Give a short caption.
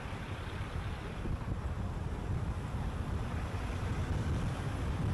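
Tyre and wind noise from a car travelling at road speed, a steady low rumble that swells and eases.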